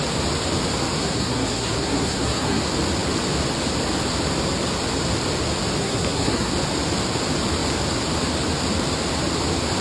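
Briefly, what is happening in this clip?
Steady rush of a river cascading over rocks and a small waterfall into a pool.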